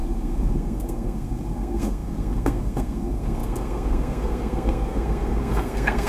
atmosphäre im reisebüro, nachmittags - tastaturklicken, papierrascheln, druckergeräusche
soundmap nrw: social ambiences/ listen to the people - in & outdoor nearfield recordings